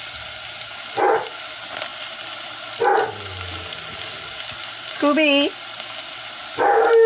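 Chopped onion with freshly added minced ginger and garlic sizzling steadily in hot oil in a pot. A dog barks sharply twice, about one and three seconds in, louder than the frying.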